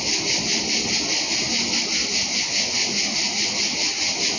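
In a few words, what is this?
insects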